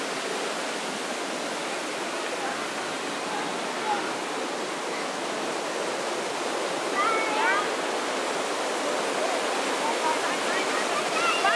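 Steady rush of fast-flowing water from a mountain stream. Brief snatches of passers-by's voices come through about two-thirds of the way in and again near the end.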